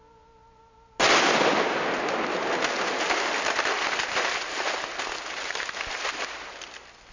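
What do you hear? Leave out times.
An explosive charge blasting a dead snag.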